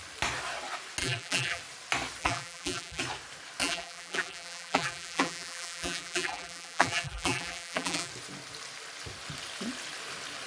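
A spoon stirring salt fish and vegetables frying in oil in a nonstick frying pan, each stroke a scrape or knock against the pan, one or two a second, over the steady sizzle of the oil. The stirring stops about eight and a half seconds in, leaving only the sizzle.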